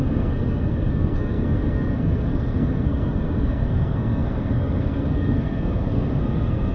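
Airbus A321's IAE V2500 turbofan engines at takeoff power, heard from inside the cabin: loud, steady engine noise with several steady whining tones over it.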